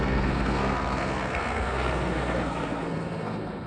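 Military helicopter flying past, its rotor and engine noise loud and steady, then fading as it moves away near the end.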